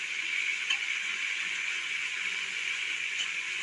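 Sliced onions sizzling in hot oil in an aluminium pressure cooker, a steady hiss as they fry towards golden brown, with a few faint clicks.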